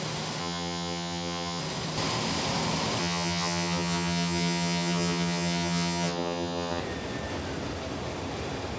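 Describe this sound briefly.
Airbus A350 XWB's Rolls-Royce Trent XWB turbofan running on the ground during a cold-weather test: a steady rushing jet noise with a low hum underneath.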